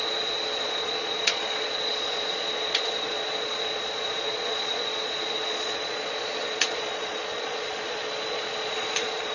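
FANUC industrial robot arm's servo motors running as it is jogged slowly down, giving a steady high-pitched electrical whine over a lower hum. A few faint clicks sound through it, spaced a second or more apart.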